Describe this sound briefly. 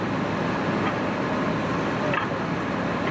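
A fire ladder truck's engine running steadily.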